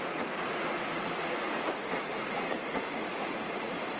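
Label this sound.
passenger train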